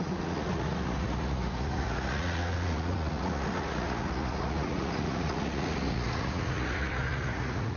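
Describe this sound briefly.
Tram running: a steady rumble with a low hum that rises and falls in pitch as it goes.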